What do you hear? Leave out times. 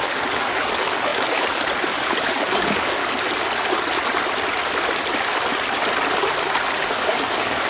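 Stream water spilling over rocks in a small cascade: a steady, even splashing rush, mostly high in pitch with little deep rumble.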